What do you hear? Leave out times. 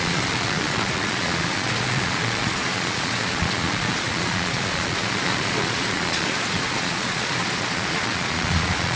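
Heavy rain pouring steadily onto water-covered pavement, a dense, even rush of rain with no let-up.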